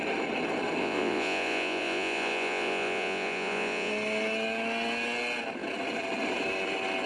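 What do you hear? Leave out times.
MV Agusta racing motorcycle engine from an onboard recording, played back through a small device speaker with no bass.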